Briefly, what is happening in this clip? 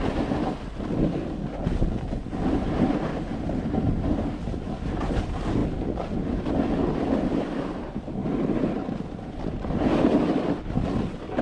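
Snowboard carving over firm, chopped-up snow.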